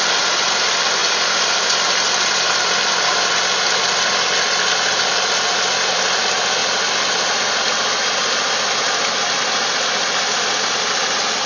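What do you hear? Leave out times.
Tractor engine running steadily as it pulls a Kobashi 3 m drive harrow puddling a flooded rice paddy, the harrow churning the mud and water.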